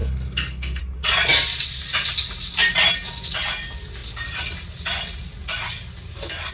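Garlic and shallots dropped into hot oil about half a second in and sizzling, while a metal spatula clinks and scrapes in the pan as they are stir-fried.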